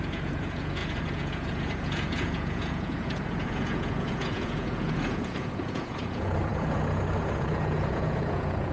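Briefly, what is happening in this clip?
Ursus C-392 tractor's engine running steadily as it pulls a Strumyk 2.4 disc harrow over stubble, with clattering from the working harrow.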